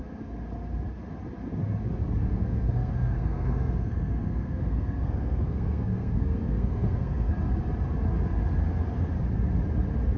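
Chevrolet 2500HD's 6.6-litre gas V8 accelerating hard uphill, heard from inside the cab. The engine gets louder about one and a half seconds in and stays loud as the truck picks up speed.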